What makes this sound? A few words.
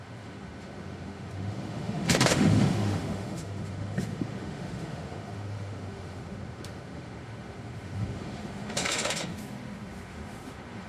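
pickup truck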